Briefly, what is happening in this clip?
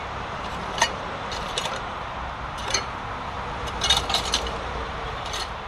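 Long-handled tool scraping and knocking through stones, silt and debris in a shallow stream bed, in irregular strokes with clusters of sharper clinks, over a steady background hiss.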